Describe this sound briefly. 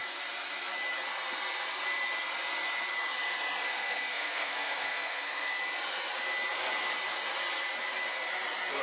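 Handheld hair dryer blowing steadily, a dense rush of air with a thin whine.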